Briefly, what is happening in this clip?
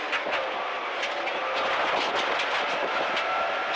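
Subaru Impreza STi Group N rally car's turbocharged flat-four engine pulling hard at speed on gravel, its pitch repeatedly climbing and dropping back as it changes gear. Gravel stones clatter against the underside in sharp ticks throughout.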